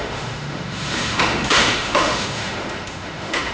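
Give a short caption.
Plastic casing of a Canon LBP2900 laser printer being pried apart with a screwdriver: a string of sharp clicks and snaps as the cover's latches pop loose.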